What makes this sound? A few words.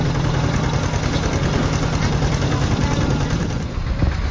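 tractor engine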